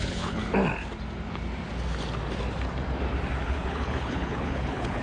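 Steady low rumble of road traffic with wind on the microphone, getting heavier about two seconds in, and a short voice sound about a second in.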